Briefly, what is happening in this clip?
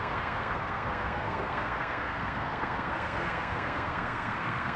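Airbus A320neo's CFM LEAP-1A turbofans at taxi idle: a steady, even rushing noise that holds one level throughout.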